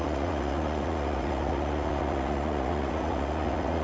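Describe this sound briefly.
Ford 2300 cc four-cylinder engine running on a Pantone GEET fuel processor, starting up.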